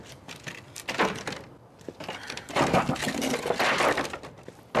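Wooden pallets being handled and laid onto a stack. Wood knocks once about a second in, then clatters and scrapes for a couple of seconds as a pallet goes down flat on the others.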